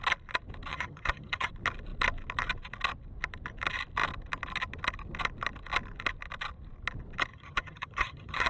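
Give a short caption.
Onboard-camera audio of an MPC Red Giant model rocket flying on a C6-3 motor.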